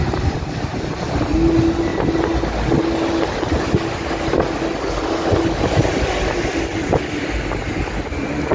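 Sea waves breaking and washing up a sandy beach, with wind rumbling on the microphone. A faint steady hum runs through the middle, and a few sharp clicks stand out.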